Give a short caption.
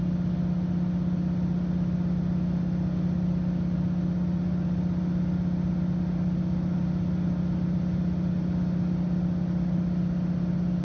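Floatplane engine and propeller droning steadily in level flight, heard from inside the cabin, with a strong unchanging low hum.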